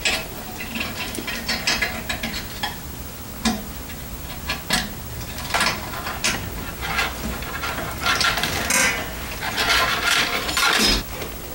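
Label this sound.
hand tools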